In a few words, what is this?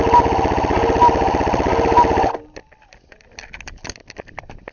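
airsoft gun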